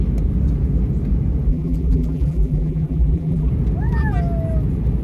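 Jet airliner cabin noise: the steady low rush of the engines and airflow heard inside the cabin in cruise. About three and a half seconds in, a brief high voice rises then falls over it.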